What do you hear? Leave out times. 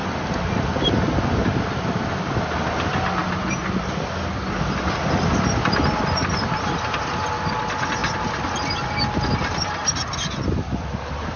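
Diesel engine of heavy earthmoving equipment running steadily.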